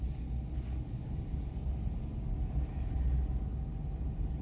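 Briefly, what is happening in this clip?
Car driving along a country road, heard from inside the cabin.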